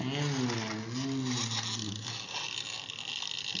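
A plastic toy sports car pushed by hand over a tile floor, its wheels and gears whirring with a pitch that rises and falls as it goes back and forth, with light plastic rattling and ticking.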